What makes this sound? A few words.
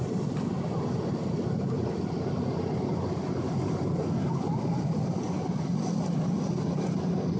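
boat engine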